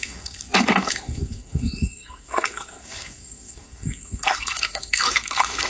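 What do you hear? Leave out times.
A hand sloshing and splashing in shallow, muddy river water while groping through the mud for small freshwater clams, with irregular splashes and drips. The sharpest splash comes late on.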